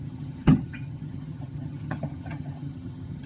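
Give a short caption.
A steady low mechanical hum with occasional sharp clinks and knocks of a metal utensil in a frying pan.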